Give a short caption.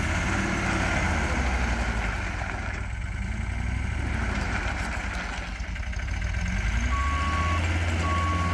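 Turbo diesel engine of a 2006 John Deere CT332 tracked skid steer loader running hard, its pitch rising and falling over and over as the machine drives and works its bucket.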